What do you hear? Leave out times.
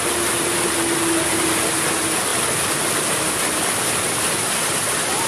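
Swollen rainy-season floodwater rushing and churning through white-water rapids, a steady, unbroken rush of water.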